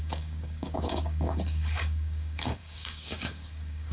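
Trading cards being handled, flipped over and laid down on a pile: a scatter of soft slaps and rustles of card stock. A low steady hum runs underneath and stops about two and a half seconds in.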